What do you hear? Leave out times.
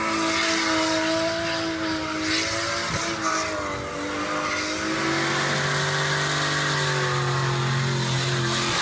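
Car engine held at high revs during a burnout, rear tyres spinning and screeching on the asphalt.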